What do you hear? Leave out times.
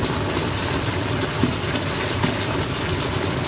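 Pot of tomato and chicken sauce simmering with a steady bubbling hiss, with a few faint taps from the wooden spoon stirring it.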